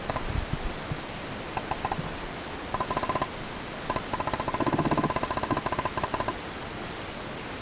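Paintball markers firing in rapid bursts of shots: four strings of quick popping clicks, the longest lasting about two seconds around halfway through.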